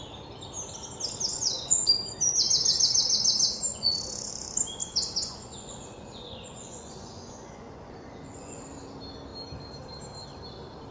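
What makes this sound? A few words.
bird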